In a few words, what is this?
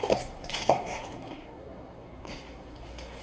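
footsteps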